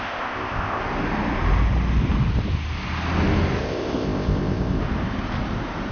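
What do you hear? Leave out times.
Wind buffeting the action camera's microphone as a low rumble, over the hiss of traffic on a rain-wet road.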